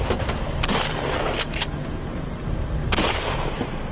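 Pump-action shotgun firing: a string of sharp gunshot reports, several close together in the first two seconds, with the loudest about three seconds in.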